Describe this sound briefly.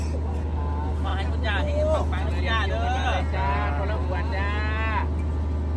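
Large diesel generator set running with a steady low drone and hum, with people's voices chattering over it.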